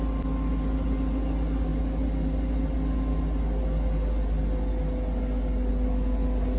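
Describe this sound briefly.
ZiU-682V-012 trolleybus running along the route, heard from inside the cabin.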